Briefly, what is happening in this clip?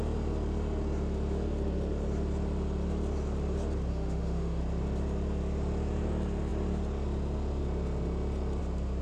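2018 Polaris RZR XP Turbo's turbocharged twin-cylinder engine running steadily at low revs as the side-by-side drives along a snowy trail, its pitch rising and falling gently with the throttle.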